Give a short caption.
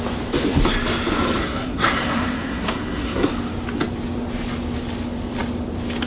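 Soft breathing and rustling close to the microphone over a steady low hum, with a few faint clicks.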